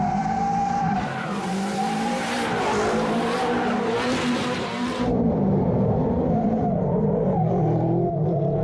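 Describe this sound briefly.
Two Nissan S13 drift cars sliding in tandem. The engines rev up and fall back over and over as the throttle is worked through the drift, over a steady squeal and hiss of rear tires spinning and sliding on the asphalt.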